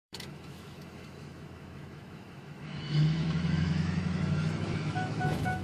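Ford 6.0 L Power Stroke V8 turbodiesel running through a 3.5-inch straight-pipe exhaust, heard from inside the cab. It gets clearly louder about two and a half seconds in as throttle is given, and stays up. Near the end a dashboard warning chime starts beeping quickly, about four beeps a second.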